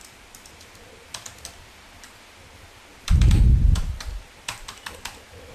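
Computer keyboard typing: scattered key clicks as a word is deleted and retyped, with a brief low rumble on the microphone about three seconds in.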